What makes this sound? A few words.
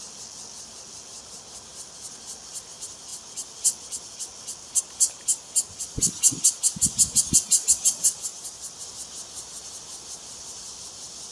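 insect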